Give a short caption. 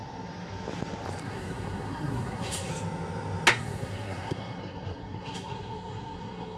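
Running noise inside the restroom of an M7 electric railcar: a steady rumble and hum with a couple of steady whining tones. A few sharp clicks and knocks sound over it.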